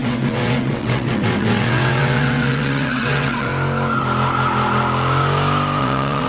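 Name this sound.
car burnout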